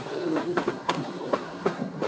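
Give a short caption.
Amtrak train led by an AEM-7 electric locomotive approaching and passing close by at speed.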